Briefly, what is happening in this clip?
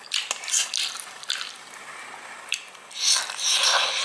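Slurping and chewing of Samyang fire noodles, with many short wet smacks and clicks of chewing throughout.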